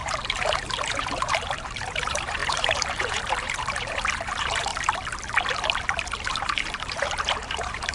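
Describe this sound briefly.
Shallow creek running over stones: a steady trickling and splashing.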